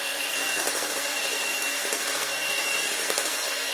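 Electric hand mixer running steadily with a thin, steady high whine, its beaters whipping egg whites and sugar in a stainless steel bowl toward stiff peaks.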